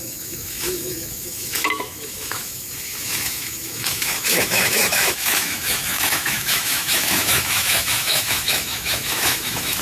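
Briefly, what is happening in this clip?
A hand saw cutting through bamboo in runs of quick back-and-forth strokes, with short pauses between runs.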